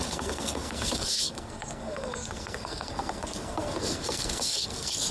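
A puppy whimpering, with a short falling whine about one and a half seconds in, among many quick light taps and two loud hissing rushes, about a second and a half and four and a half seconds in.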